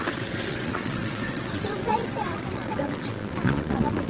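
Steady background noise with faint, brief voices in the middle.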